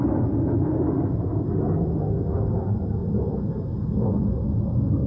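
Fighter jets passing overhead: a loud, steady low rumble whose higher part thins out about a second in.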